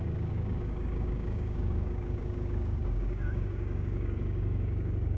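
Longtail boat's engine running steadily at cruising speed.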